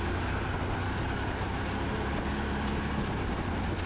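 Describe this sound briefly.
ATV engine running steadily while riding along a trail, with small rises and dips in engine speed.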